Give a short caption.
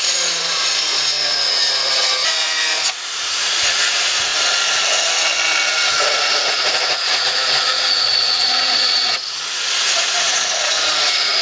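Electric angle grinder cutting slits into a clear plastic bowl, the cutting disc grating through the plastic over the motor's whine. The whine's pitch sags and recovers repeatedly as the disc is pressed in and eased off, with a few brief lulls as the cut is repositioned.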